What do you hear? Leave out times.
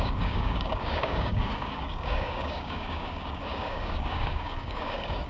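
Wind buffeting the microphone while an Orbea mountain bike is ridden over cracked pavement, with tyre noise and small rattles from the bike.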